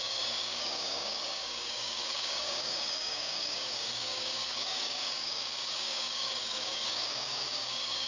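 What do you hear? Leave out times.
Parrot AR.Drone quadcopter hovering, its four motors and propellers giving a steady whine whose pitch wavers slightly as the drone shifts position.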